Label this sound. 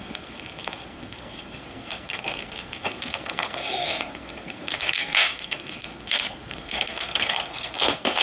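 plastic packaging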